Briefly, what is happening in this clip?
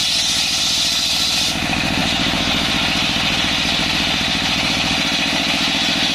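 Diesel engine driving a large circular saw blade, running steadily under load as the blade rips a coconut log lengthwise into planks, with a high whine from the spinning blade over the engine's low drone.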